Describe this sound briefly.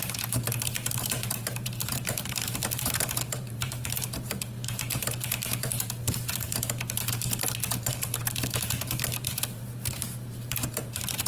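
Typing on a CannonKeys Practice75 mechanical keyboard fitted with unlubed Gateron Brown tactile switches and PBT keycaps: a fast, steady run of keystrokes with a few short pauses. The switches sound scratchy because they are not lubed.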